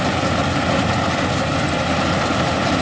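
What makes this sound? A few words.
combine harvester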